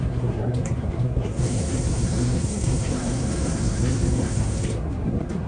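A steady high hiss starts about one and a half seconds in and cuts off abruptly about three seconds later, over a low steady hum.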